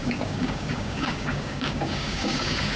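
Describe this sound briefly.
A person chewing a mouthful of chicken wrap with lettuce.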